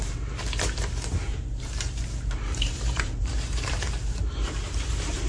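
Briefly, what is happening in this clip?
A hand squeezing and picking through wet Samoyed fur in a bathtub: soft, irregular squishing and patting over a steady low hum.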